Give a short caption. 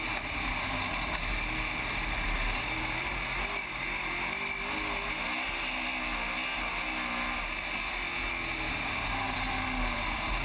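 Race car engine heard from inside the cockpit at racing speed, its pitch rising and falling again and again as the car accelerates and backs off around the laps.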